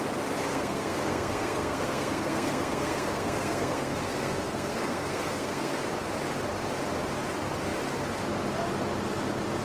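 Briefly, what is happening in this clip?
Textile factory machinery running: a loud, dense, steady noise with several steady tones.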